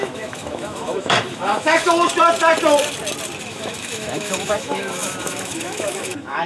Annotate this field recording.
St-Omer, Marché du samedi matin - les marchands de fleurs (Tulipes...)